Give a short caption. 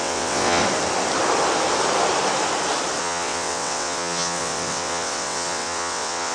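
Linde E14 electric forklift's hydraulic mast lowering from full height.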